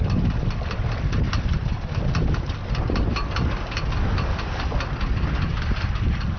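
Wind buffeting the microphone in a steady low rumble, with irregular splashes and taps of choppy water against the hull of a small sailboat under sail.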